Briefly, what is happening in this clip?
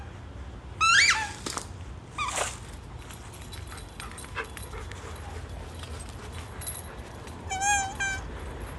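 A dog's plush squeaky toy squeaked over and over as a malamute chews it.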